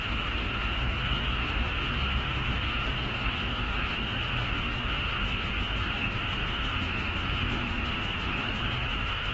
The Bamboo Curtain Studio, New Taipei City, Taiwan - Frog chirping
Frog chirping, Traffic Sound
Binaural recordings
Sony PCM D50 + Soundman OKM II